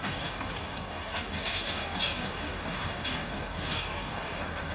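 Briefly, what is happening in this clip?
Diesel locomotives of the Central Railroad of Indiana rolling slowly past with their engines running.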